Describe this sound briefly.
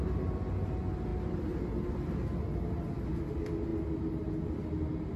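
Inside a city bus cruising on a highway: steady engine rumble and road noise.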